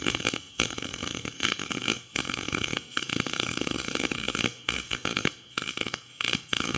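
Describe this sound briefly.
Electric arc welding.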